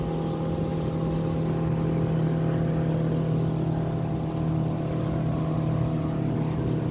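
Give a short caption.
Boat motor running steadily at cruising speed under tow load, a constant engine hum over the rush and churn of the wake.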